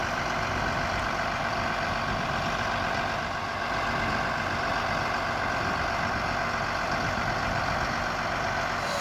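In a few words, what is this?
firewood processor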